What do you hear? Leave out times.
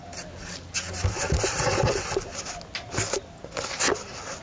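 Handling noise on a rod-mounted action camera: a run of knocks, bumps and scrapes as the rod is moved.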